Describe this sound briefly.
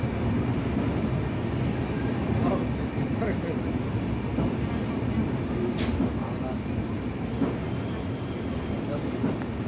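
Indian Railways express train heard from inside a coach as it pulls out of the station: a steady low rumble of wheels on the rails, with occasional faint clicks.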